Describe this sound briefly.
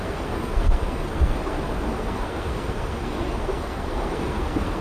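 Mountain river water running steadily over stones, an even rushing noise.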